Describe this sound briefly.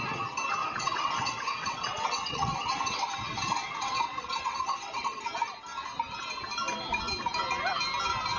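A herd of Valais Blackneck goats passing at close range, the bells on their collars jangling continuously, with the chatter of the surrounding crowd.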